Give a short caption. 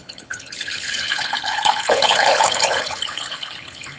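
Water poured into an empty metal saucepan, splashing against the bottom.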